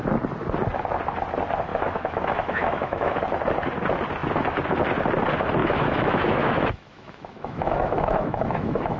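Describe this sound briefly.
Horses galloping.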